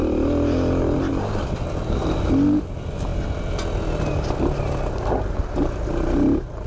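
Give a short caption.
Kawasaki KLX trail bike's single-cylinder four-stroke engine running at low speed.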